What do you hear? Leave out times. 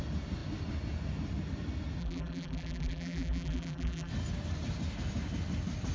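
Freight train passing close by: a steady, loud, low rumble of diesel locomotives.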